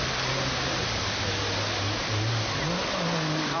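Rally car engine running as the car drives across a grass field, its note falling then rising again about three seconds in.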